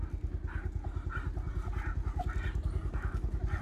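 Motorcycle engine running at low speed with a steady throb, and a dog panting rhythmically as it trots alongside.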